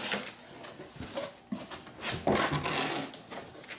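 Cardboard shipping box being opened by hand: flaps scraping and flexing, with rustling as the packed contents are handled. The loudest scrape comes a little over two seconds in.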